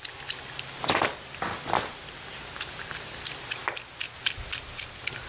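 Cat eating wet food from a metal bowl: a quick, irregular run of wet smacking and chewing clicks, with a few louder ones about a second, two seconds and four seconds in.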